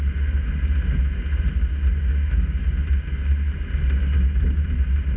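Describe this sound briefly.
Steady low rumble of a moving car heard by a camera on its hood: wind and road noise through the camera housing.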